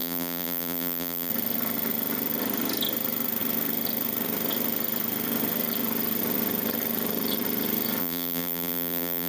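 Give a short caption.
D180-300V benchtop lathe running steadily, an end mill held in its chuck milling an aluminium round bar on a milling attachment. A few brief higher-pitched sounds stand out from the cut now and then.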